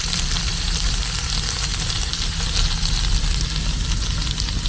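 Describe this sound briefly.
Sliced meat sizzling steadily on a round slotted yakiniku grill plate over a gas stove, as the fat spatters.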